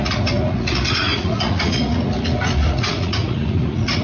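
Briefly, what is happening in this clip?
Café counter clatter: irregular clicks and knocks of cups and barista tools being handled, over a steady low hum of equipment.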